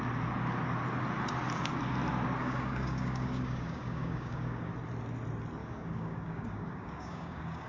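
A motor vehicle engine running nearby as a steady low hum that fades away about five and a half to six and a half seconds in. A few sharp crackles come from the wood fire under the grill about one to one and a half seconds in.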